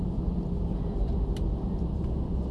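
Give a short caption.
Steady low rumble inside the cabin of an Airbus A319 jet taxiing to the gate, its engines running.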